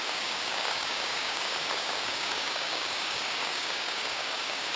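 Rain falling steadily onto a lake's surface: an even hiss of many small drops.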